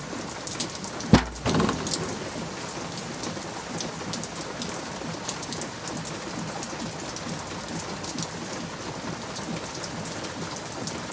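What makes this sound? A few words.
grill lid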